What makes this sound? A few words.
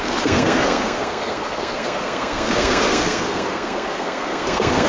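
waves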